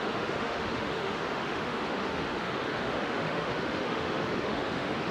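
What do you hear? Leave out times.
Small sea waves breaking and washing in over a shallow sandy beach.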